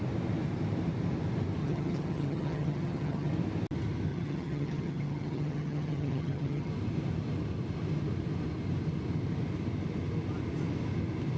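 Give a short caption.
Steady cabin roar of a Boeing 747-400 airliner on its descent, engine and airflow noise heavy in the low end.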